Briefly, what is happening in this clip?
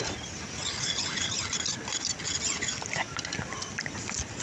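A small metal spoon scratching and clinking faintly in a miniature steel bowl as dry ragi flour is stirred, in scattered light scrapes and ticks.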